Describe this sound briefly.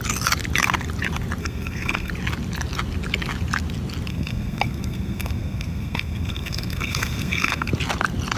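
A beagle chewing and crunching a raw carrot: irregular crunches with quieter chewing between them.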